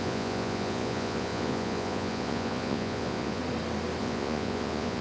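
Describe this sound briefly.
Mensch sand bedding truck running with its side conveyor belt going, throwing sand into freestalls.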